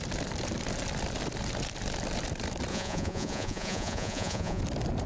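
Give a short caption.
Steady, loud wind rush on the microphone of a bicycle-mounted camera while riding.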